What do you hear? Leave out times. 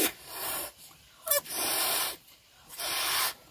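A rubber balloon being blown up by mouth.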